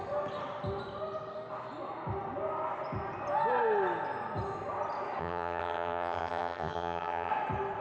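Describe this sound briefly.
Basketball game sounds in a large hall: a ball bouncing repeatedly on the court amid a steady layer of players' and spectators' voices.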